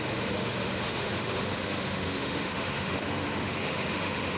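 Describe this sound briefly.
Briggs & Stratton 625-series 150 cc single-cylinder four-stroke engine of a petrol rotary lawn mower running steadily.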